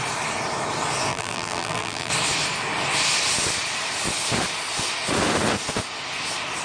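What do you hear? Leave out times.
Oxy-fuel cutting torch hissing steadily as its oxygen jet cuts through a steel axle shaft.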